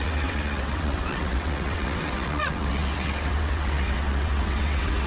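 Steady low rumble of traffic, with one short falling call from a sulphur-crested cockatoo about two and a half seconds in.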